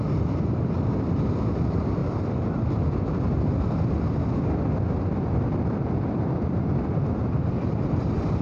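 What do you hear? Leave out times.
KTM 390 Adventure being ridden at a steady road speed, heard from a bike-mounted camera: steady wind rush over the microphone mixed with the single-cylinder engine and road noise.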